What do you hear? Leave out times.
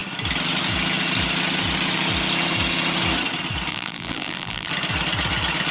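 A Yamaha XS650-type parallel-twin motorcycle engine in a 1975 chopper, kick-started and catching at once.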